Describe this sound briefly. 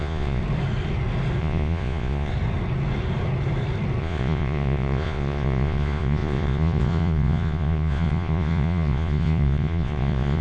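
Steady rushing wind rumble on the microphone of a bicycle descending fast, strongest in the low end, with a couple of brief sharp clicks late on.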